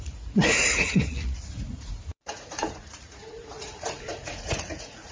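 A couple of knocks and rustling, then faint quick clicking and ticking as two puppies eat from stainless steel bowls.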